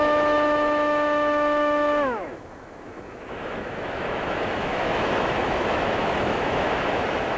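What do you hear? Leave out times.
Electric motor and propeller of an RC flying wing, heard from an onboard camera.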